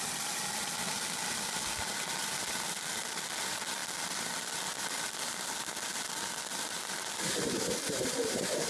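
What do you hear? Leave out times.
Water boiling off a hot steel griddle under a stainless steel dome lid, a steady steaming hiss as fingerling potatoes are steamed.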